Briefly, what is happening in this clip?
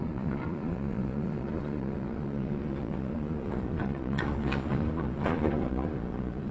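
JCB backhoe loader's diesel engine running steadily under load as it digs.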